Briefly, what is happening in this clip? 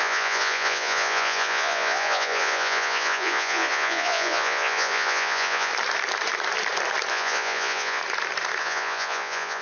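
Audience applauding.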